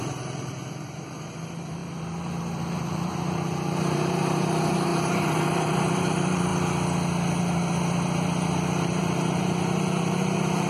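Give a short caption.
Kenworth T800's Cummins diesel heard from inside the cab, holding the truck back on its engine brake down a long grade.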